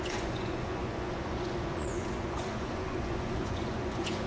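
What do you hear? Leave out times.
Steady outdoor background noise with a constant low hum, dotted with faint high clicks and one short falling chirp late on.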